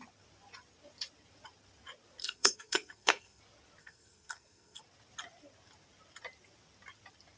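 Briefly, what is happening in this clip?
Close-miked mouth sounds of a person eating rice and fish curry by hand: wet chewing, lip smacks and clicks.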